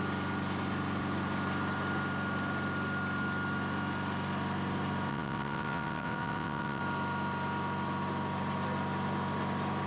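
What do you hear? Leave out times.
Snapper 2000 GX lawn tractor engine running steadily at low speed while the tractor tows a loaded hand truck.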